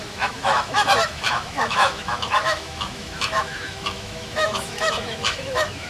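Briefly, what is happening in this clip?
A flock of flamingos honking over one another in a squabble, many rapid goose-like calls at once.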